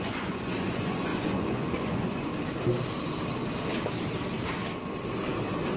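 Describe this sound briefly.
Automatic toilet-paper bundling and packing machine running with a steady mechanical rattle.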